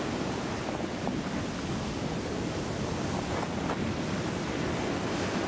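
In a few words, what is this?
surf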